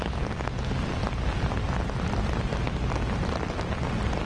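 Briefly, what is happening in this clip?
Steady rain falling and pattering on surfaces, an even hiss with no breaks.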